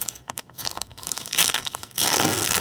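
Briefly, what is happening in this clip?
Foil Yu-Gi-Oh! Speed Duel booster pack being torn open by hand.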